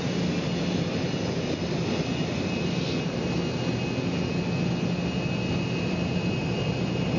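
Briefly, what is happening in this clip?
Steady jet turbine noise: a constant high whistling whine over a low hum, holding level throughout.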